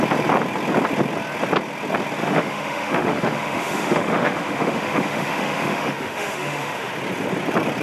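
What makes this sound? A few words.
vehicle engine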